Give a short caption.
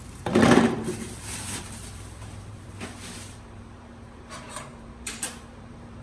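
Water running and splashing in a stainless steel kitchen sink as cooked spaghetti is drained and rinsed.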